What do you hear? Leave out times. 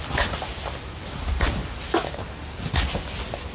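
Carving knife slicing shavings off the back of a wooden spoon handle.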